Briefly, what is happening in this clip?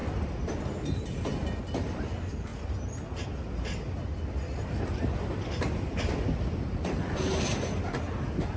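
Autorack freight cars rolling past: a steady low rumble of steel wheels on rail, with irregular clicks and clanks from the wheels and couplers.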